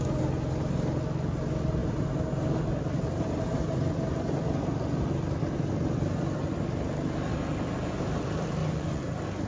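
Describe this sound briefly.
Two-seater go-kart driving around a track: a steady engine drone runs throughout.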